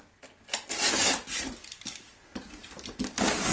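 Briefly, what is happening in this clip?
A cardboard shipping box being cut open and unpacked by hand: packing tape slit and pulled, cardboard flaps folded back, and plastic air-cushion packing crinkling and rustling as it is lifted out. Irregular scrapes and knocks, with a few longer stretches of rustling.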